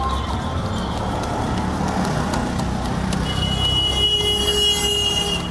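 Road traffic going by, a steady low rumble, with a high tone and a hiss for about two seconds from the middle, like a horn or a passing vehicle.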